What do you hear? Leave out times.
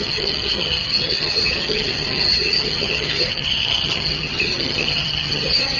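Insect chorus of crickets making a steady high-pitched chirring, with fainter wavering lower calls underneath.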